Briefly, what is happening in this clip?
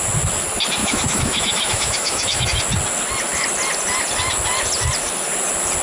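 Evening insect chorus in a steady high-pitched drone, with several birds calling over it.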